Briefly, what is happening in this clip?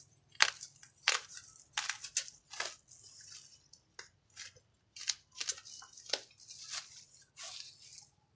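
Utility knife slicing through plastic bubble-wrap and packing tape on a parcel.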